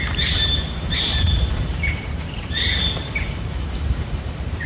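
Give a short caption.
Short, repeated bird chirps over wind rumble on the microphone.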